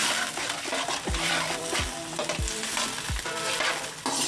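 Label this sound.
spatula in wok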